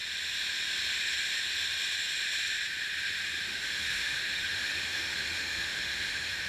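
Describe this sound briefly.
Racing kart's engine running hard at speed, a steady high-pitched engine note over a low rumble, recorded by a camera mounted on the kart.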